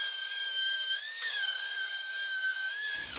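Ryobi random orbital sander running on a white oak top, a steady high-pitched motor whine that wavers slightly and cuts off near the end, as a filled joint is sanded smooth.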